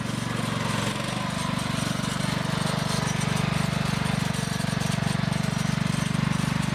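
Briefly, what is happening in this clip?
Riding lawn mower engine running steadily.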